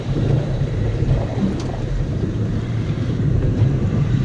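Wind buffeting the microphone over the wash of waves around a small boat on open water.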